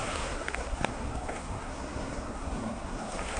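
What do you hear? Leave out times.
Rustling and crackling of dry pine needles and forest soil as a hand digs around a porcini (Boletus edulis) and grips its stem to pull it up, with a few sharp clicks. Under it runs a steady low rumble on the microphone.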